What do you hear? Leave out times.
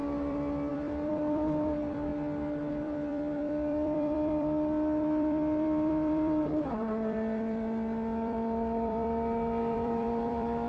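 Renault Twingo 1.2 8v four-cylinder engine heard from inside the cabin at high revs, pulling hard with its pitch climbing slowly.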